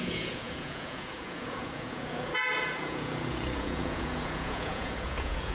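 One short vehicle-horn toot a little under two and a half seconds in, over the low rumble of engines in street traffic that grows louder in the second half.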